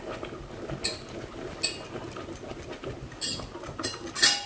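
A metal utensil stirring a thick cheese sauce in a stainless steel pot, scraping softly with four or five sharp clinks against the pot.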